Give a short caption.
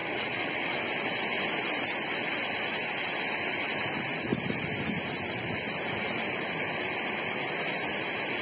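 Kalbaishakhi (nor'wester) storm: heavy rain and strong wind making a steady, loud rushing noise.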